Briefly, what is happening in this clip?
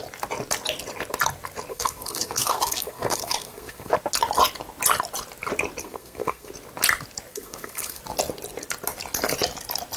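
Close-miked chewing of hamburger-shaped gummy candies: irregular sticky, wet mouth clicks and smacks as the gummy is bitten and chewed.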